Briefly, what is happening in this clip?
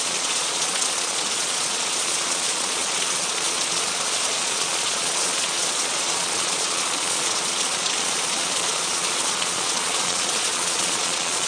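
Steady, unbroken rain noise from a rain-sounds ambience track.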